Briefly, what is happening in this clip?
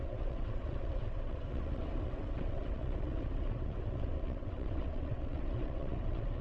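Steady wind rush on a bicycle-mounted camera's microphone, mixed with the tyres rolling on the paved bike path: a heavy, even rumble with no breaks.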